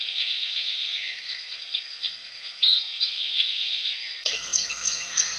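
Wild outdoor ambience: birds chirping over a steady high-pitched insect drone. About four seconds in, the sound changes abruptly to a different ambience with a regular chirp repeating about three times a second.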